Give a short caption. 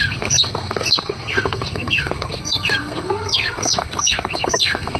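Baby chicks and ducklings peeping.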